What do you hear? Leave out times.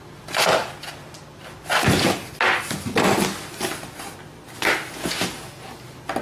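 A cat shifting and pawing about inside a cardboard box.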